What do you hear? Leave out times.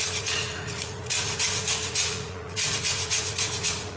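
Lemon rind grated on a flat metal hand grater, rasping stroke after stroke in a steady rhythm as the zest is taken off.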